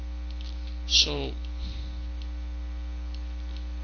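Steady low electrical mains hum on the recording, with faint scattered clicks from a computer mouse and its scroll wheel being worked. One short spoken word about a second in.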